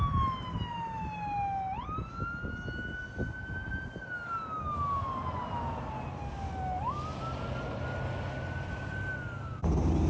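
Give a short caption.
Sirens of a fire battalion chief's pickup and a Sutphen fire engine on a run.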